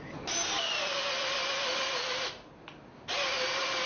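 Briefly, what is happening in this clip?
Porter-Cable 20V cordless drill boring into a wooden beam, its motor whining.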